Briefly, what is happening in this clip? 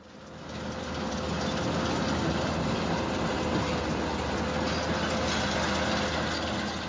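Same Tiger 100's turbocharged five-cylinder diesel running steadily under load while driving a Feraboli Extreme 265 round baler baling straw, with a steady whine over the engine note.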